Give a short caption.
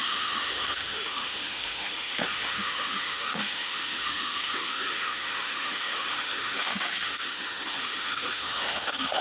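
Handling sounds of a handbag and its box.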